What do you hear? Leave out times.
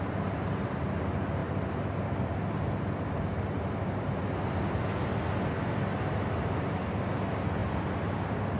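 Jet airliner cabin noise in cruise, heard from inside the cabin: a steady, even low-heavy noise of engines and airflow that does not change.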